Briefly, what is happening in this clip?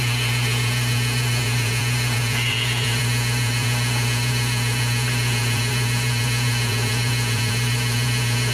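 Steady low electrical mains hum, with a single brief click late on.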